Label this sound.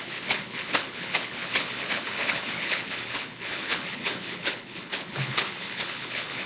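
plastic bag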